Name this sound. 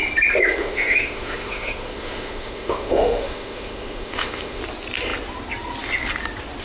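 birds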